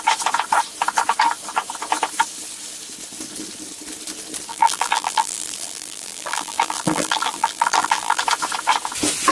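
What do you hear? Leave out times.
Beef pieces frying on high heat in a pan, its liquid cooked off, sizzling with a steady hiss and quick crackles, while a wooden spatula scrapes and taps as it stirs.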